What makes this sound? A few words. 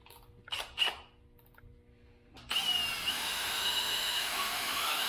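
drill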